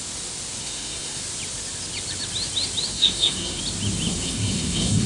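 A small songbird singing a quick run of high chirps and short falling notes, over a steady tape hiss.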